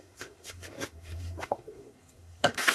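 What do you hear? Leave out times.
Hands mixing and kneading crumbly flour-and-water dough in a metal bowl: irregular crackling rustles and sharp clicks as the dry, shaggy dough is squeezed and pressed against the bowl.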